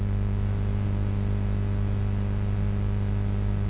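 Steady low electrical hum with a faint hiss underneath, unchanging throughout: room tone with no other sound.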